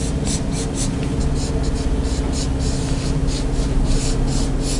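Flat paintbrush scrubbing acrylic paint onto canvas in many short, light strokes: a faint, quick, scratchy brushing, several strokes a second.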